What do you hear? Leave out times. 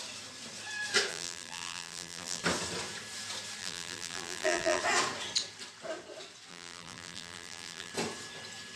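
Irregular clinks, knocks and clatter of handled metal and dishware over a steady hiss.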